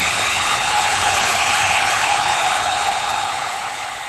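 Steady hiss of a stage fog machine, fading out near the end.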